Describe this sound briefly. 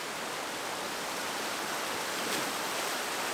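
Fast creek water rushing steadily over rocks, swelling a little as a Jeep Gladiator wades through it, water churning around its tyres.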